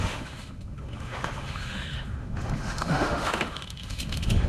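Water splashing and lapping around a plastic fishing kayak, with wind rumbling on the microphone and a few light knocks of gear against the hull. A brighter splash comes about three seconds in.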